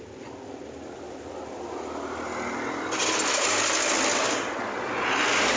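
A small motor vehicle, such as a motorcycle, passing close by on the street: its engine grows louder over a few seconds, is loudest about three to four seconds in, eases briefly, then surges again around five seconds in before fading.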